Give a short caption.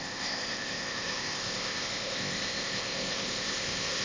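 Large vertical band saw coming up to speed.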